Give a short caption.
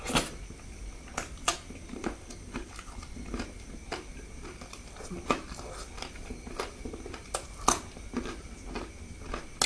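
Close-miked eating sounds: a man chewing and smacking his lips as he eats by hand, with sharp wet clicks coming at irregular intervals throughout.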